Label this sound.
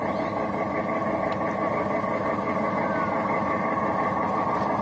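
miniature train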